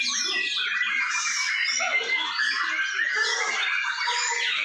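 Several caged white-rumped shamas singing at once in competition: a dense, unbroken tangle of overlapping whistles, chirps and quick rising and falling phrases.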